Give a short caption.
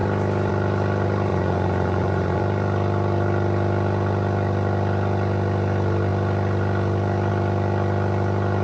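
Straight-piped Hyundai Veloster Turbo's turbocharged four-cylinder idling steadily.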